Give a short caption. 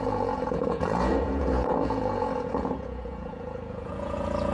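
Mercedes-AMG A45's turbocharged 2.0-litre four-cylinder (M133), with a decat downpipe and valved catback exhaust, blipped in short revs held to 2000 rpm.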